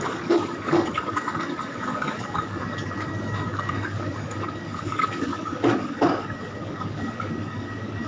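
Supermarket background noise: a steady hum and hiss of store machinery such as the open-front refrigerated display cases, with a few short knocks, two of them close together about five and a half seconds in.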